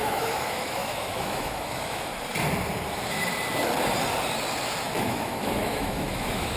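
Radio-controlled touring cars running on a carpet track: a steady hiss of motors and tyres, swelling as cars pass close about two and a half and three and a half seconds in.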